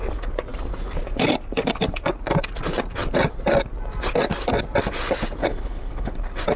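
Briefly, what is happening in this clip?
Close-up eating sounds.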